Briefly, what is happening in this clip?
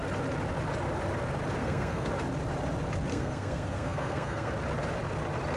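Miniature ride-on train running steadily along its track, heard from a passenger car: the locomotive's gasoline engine running under load, together with the noise of the cars' wheels on the rails.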